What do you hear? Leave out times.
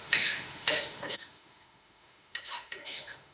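Chicken masala sizzling in a kadai while a steel spatula scrapes and clatters against the pan as it is stirred.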